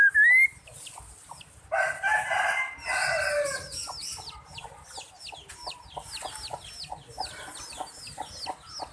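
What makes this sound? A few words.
shama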